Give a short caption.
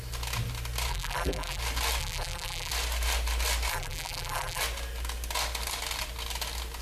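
Plastic layers of a large Rubik's-style puzzle cube clicking and scraping as it is turned by hand, in irregular runs of quick turns with short pauses.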